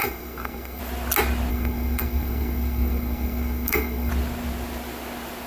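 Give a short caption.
Light, sharp clicks, about six at irregular spacing, from the throttle linkage of a PD carburetor being snapped open and shut by hand to work the accelerator pump.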